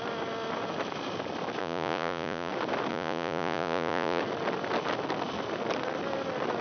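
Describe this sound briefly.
Motorcycle riding at road speed: steady wind rush on the microphone over the engine's running note, which wavers slightly in pitch now and then.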